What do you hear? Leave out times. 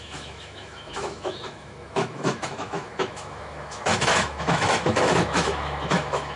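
Scattered clicks and clatter of kitchen things being handled and set down.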